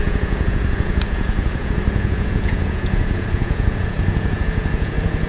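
Outboard motors on several fishing boats running under way, a steady engine drone with a low rumble.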